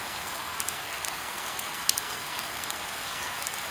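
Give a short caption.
Steady rain falling on leaves, with scattered sharp drop hits standing out.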